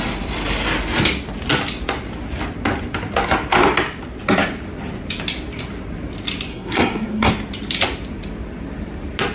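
Cardboard shipping box being cut open with a box cutter and its flaps pulled back: an irregular run of scrapes, rustles and knocks, the loudest about three and a half seconds in.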